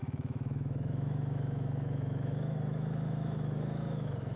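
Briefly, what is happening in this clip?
ATV engine running hard on a rough trail, heard close from the handlebars.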